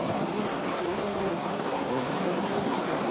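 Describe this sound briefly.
Rice mill machinery running with a loud, steady, unbroken rushing din.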